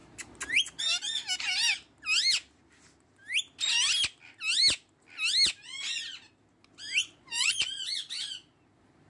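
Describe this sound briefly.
Indian ringneck parakeet making loud, high-pitched squawking chatter, in clusters of quick calls that glide up and down in pitch, with short pauses between the clusters.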